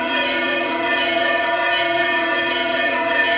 Alghero Sassari, Italy - Belfry of the Cathedral
I had made a number of attempts to record these church bells from our hotel room window but either didn't have my minidisc ready or just missed completely. I took a few days before we realized that they were ringing at 7:40 PM every evening. Kind of a strange time but I finally made the recording.
8 August 2005, 01:05